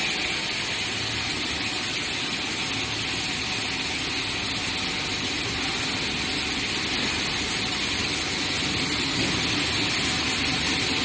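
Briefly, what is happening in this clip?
Steady mechanical running noise with a hiss from a network cable production line's machinery (insulation extrusion line with water cooling trough and wire reels).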